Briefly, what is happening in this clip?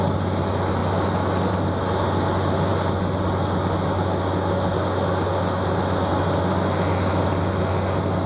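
Cessna 208 Caravan's PT6A turboprop engine and propeller running steadily in flight, heard inside the cockpit as a constant loud low drone with a rushing noise over it and no change in pitch.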